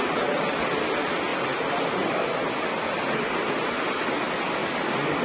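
Steady wash of water splashing as swimmers swim front crawl in a pool.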